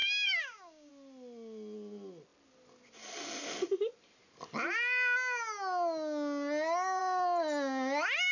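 Male orange tabby cat yowling angrily: a low yowl that falls in pitch over about two seconds, a short hiss about three seconds in, then a long wavering yowl of some five seconds that rises in pitch near the end.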